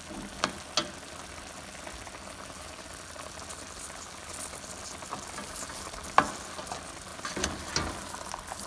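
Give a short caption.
Chicken adobo simmering and sizzling in its sauce in a stainless steel pan, with a black cooking spoon clicking and knocking against the pan at irregular intervals as the pieces are turned.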